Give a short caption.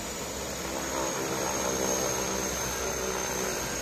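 The twin turboprop engines of a de Havilland Canada DHC-6 Twin Otter running as it taxis in after landing, with a steady high turbine whine that wavers slightly in pitch.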